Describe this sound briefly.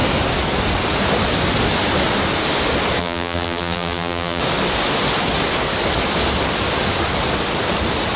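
Rough Atlantic surf churning among shoreline rocks: a steady, unbroken rush of waves.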